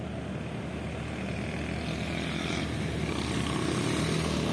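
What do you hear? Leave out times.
Diesel-hauled passenger train crossing a steel railway bridge: the locomotive's engine running under the steady rumble of the coaches, growing louder as the train comes nearer.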